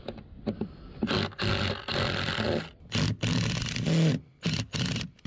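Power drill with a screwdriver bit running in about five short bursts, starting a little over half a second in, as it tries to back a stainless steel screw out of a deck bracket. The screw turns without coming out, which the man suspects is because it is spinning on the nut inside.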